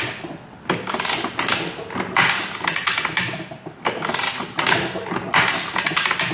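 Mechanism of a 1916 Burroughs Class 3 adding machine being worked by hand: its metal sliders, rockers and pawls clatter and ratchet in about five separate bursts of sharp clicks.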